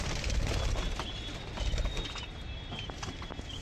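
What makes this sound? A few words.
handling noise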